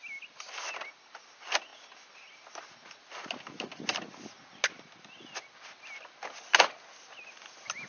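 Dutch lap vinyl siding panel being worked and locked into place against the wall: a series of sharp plastic clicks and snaps with some rustling, the loudest snap near the end.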